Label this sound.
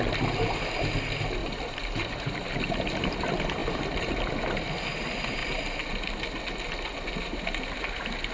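scuba regulator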